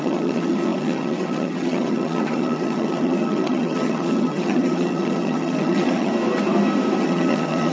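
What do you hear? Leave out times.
Steady mechanical drone with a constant high whine running through it, heard inside an enclosed boarding jet bridge beside a parked airliner.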